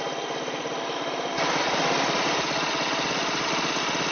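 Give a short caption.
Simplicity Sunrunner garden tractor's engine running steadily as the tractor is driven.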